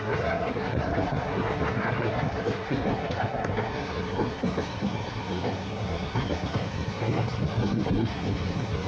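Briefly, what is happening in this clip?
Train running along the track, with the continuous rumble and clickety-clack of wheels over rail joints.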